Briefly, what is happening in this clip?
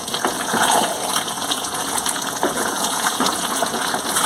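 Chicken curry bubbling and simmering in a metal wok, with a wooden spatula stirring through the thick gravy and scraping the pan.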